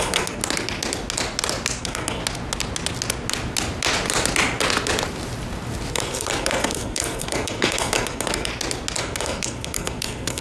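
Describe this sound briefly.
Hands patting wet clay as handmade pots are shaped: quick, irregular taps.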